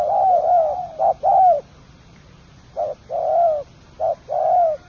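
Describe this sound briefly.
Spotted dove cooing.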